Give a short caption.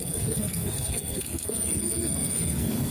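Wind buffeting the microphone: a low, uneven rumble.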